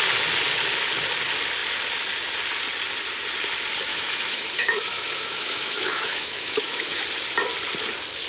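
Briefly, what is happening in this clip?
Raw chicken pieces sizzling in hot ghee in an aluminium pot.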